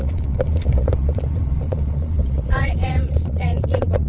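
Steady low rumble of a car cabin on the move, with a short voice about three seconds in.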